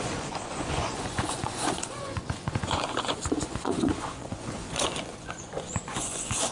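Plastic bags rustling and a plastic bottle being handled, in irregular soft rustles and clicks, the sharpest about four seconds in.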